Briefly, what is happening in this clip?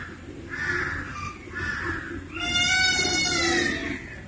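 An animal calling outdoors.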